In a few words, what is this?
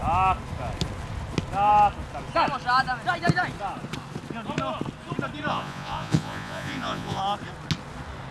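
football match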